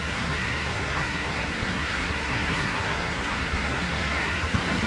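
Steady rumble and rolling noise of a passenger train running at speed, heard from inside the carriage.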